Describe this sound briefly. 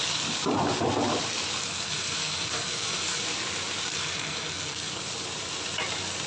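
Water spinach (kangkung) sizzling as it hits a hot wok of fried dried shrimp.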